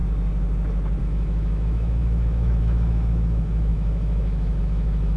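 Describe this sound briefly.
Jeep engine running at low revs as the Jeep crawls at walking pace, a steady low rumble heard from inside the cab.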